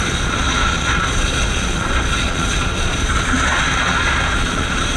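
Fire engine-tanker running steadily at the pump, feeding a hose line that sprays water onto a smouldering fire: an even mechanical drone with a steady hiss.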